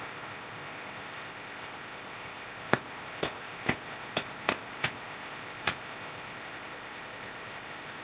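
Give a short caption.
Sharp snaps and cracks of dry bamboo stems and leaf sheaths being broken by hand, over a steady hiss.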